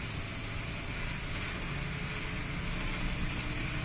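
Steady running noise inside a city bus: a low engine hum under a constant hiss of tyres on the wet road.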